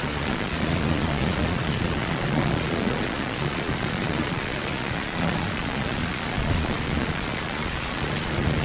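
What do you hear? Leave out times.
Heavy rain falling steadily on a sheet-metal roof, with thunder.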